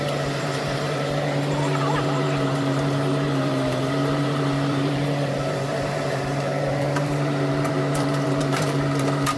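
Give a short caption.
Bobcat E10 mini excavator's diesel engine running steadily while digging, its pitch dipping briefly now and then as the hydraulics take load.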